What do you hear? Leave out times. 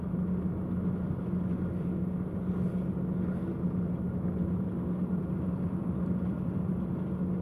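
Steady drone of a truck's diesel engine and road noise inside the cab, cruising at a constant speed: an even low hum that does not rise or fall.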